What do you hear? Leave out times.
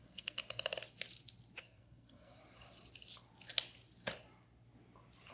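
Filleting knife working along a flatfish's bones: faint crisp clicks and crunches, in small clusters with short gaps, as the blade scrapes over the fine bones beneath the fillet.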